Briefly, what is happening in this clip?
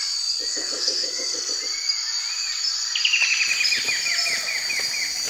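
Rainforest ambience.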